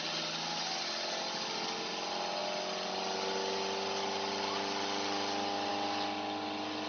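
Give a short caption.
Homemade band sawmill running at full speed, ripping sengon wood into boards.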